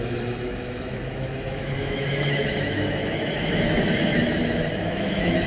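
Class 350 Desiro electric multiple unit moving past along the platform: steady rumble of wheels on rail with a few steady tones beneath, a little louder in the second half.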